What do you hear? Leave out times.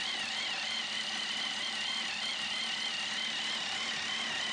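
Kawasaki ZX-10R inline-four engine idling on a test run after a rebuild.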